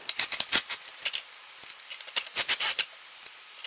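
Light clicks and rattles of small Phillips screws and a plastic switch panel being handled and fitted into a plastic car-stereo dash-kit bezel, in two quick runs: one in the first second or so, another about two and a half seconds in.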